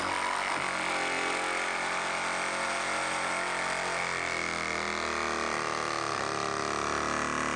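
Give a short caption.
One-handed cordless reciprocating saw cutting through a plastic motorcycle saddlebag lid.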